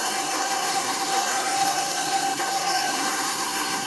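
Reese 1-ton 12-volt ball-mount electric winch motor running with a steady whine, under the load of a garden tractor being pulled up the ramps. The whine steps slightly higher about three and a half seconds in.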